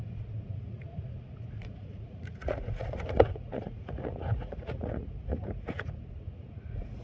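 Takeout salad bowl being handled: a run of crackles and sharp clicks, the loudest a single click about three seconds in. A low wind rumble on the microphone runs under it.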